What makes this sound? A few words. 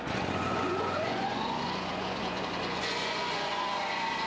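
sawmill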